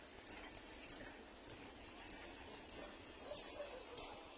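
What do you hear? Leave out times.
Sooty-headed bulbul nestlings begging.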